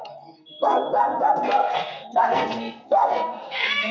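A dog barking in several loud bursts, starting about a second in.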